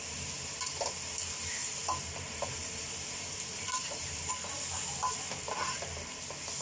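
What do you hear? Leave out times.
Bean sprouts, enoki mushrooms and leek sizzling steadily as they stir-fry in a nonstick wok.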